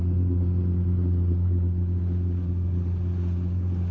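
Yamaha FX HO WaveRunner jet ski engine running at a steady speed, a constant hum, with water rushing and hissing off the hull.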